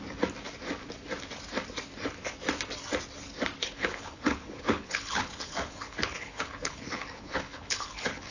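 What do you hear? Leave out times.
Crunchy biting and chewing of a white, crumbly sweet food ball.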